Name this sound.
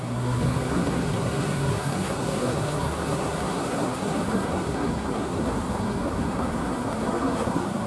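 truck engine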